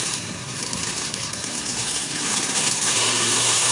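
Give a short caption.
Supercharged engine of a two-wheel-drive pulling truck running flat out while it drags a pulling sled, its pitch climbing.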